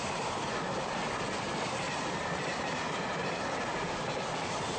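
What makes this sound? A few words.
freight train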